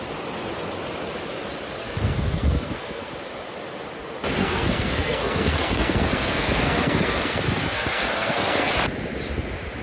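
Waves washing in over sand in the shallows: a steady rush of foaming surf that jumps suddenly louder about halfway through and cuts off abruptly near the end. A brief low wind buffet on the microphone comes just over one and a half seconds in.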